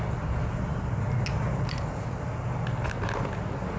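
A few faint, sharp clicks of small plastic toy pieces (stick ice creams) being set into a plastic toy ice-cream cart, over a low steady hum.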